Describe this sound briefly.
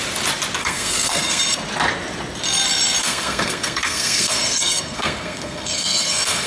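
Automatic CNC crimped wire mesh weaving machine running: a steady stream of sharp metal clanks and rattles from its weaving strokes.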